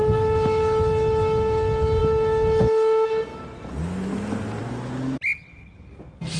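Steam locomotive whistle sounding one long, steady blast of about three seconds. Then a car engine rises in pitch as the car speeds up over the level crossing, and the whistle starts again right at the end.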